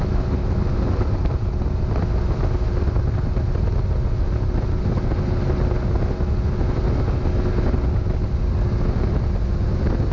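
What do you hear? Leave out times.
Fishing boat's outboard motor running steadily while the boat travels across the lake, a constant engine drone mixed with rushing wind and water noise.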